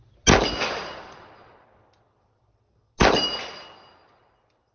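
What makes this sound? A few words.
pistol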